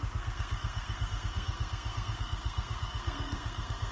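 Compact 12 V cigarette-lighter portable tyre inflator running, its small piston compressor chugging in a steady, rapid pulse with a strong low throb as it pumps air into a motorcycle inner tube.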